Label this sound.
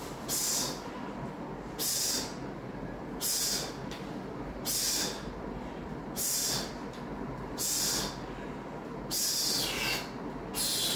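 breathing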